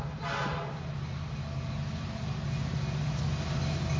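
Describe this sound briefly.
Approaching diesel freight train, its locomotives' engine rumble growing steadily louder.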